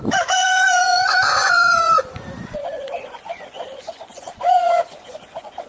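A rooster crowing: one long, loud, held crow lasting about two seconds, then a shorter call about four and a half seconds in, with softer chicken clucking in between.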